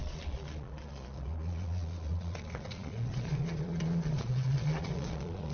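A low steady hum that steps up in pitch twice, with faint crinkles and ticks from a disposable plastic glove being pulled on.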